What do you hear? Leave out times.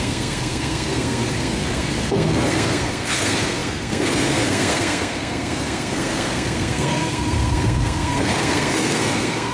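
Factory noise at a CNC hydraulic press brake as a large perforated steel sheet is handled and bent.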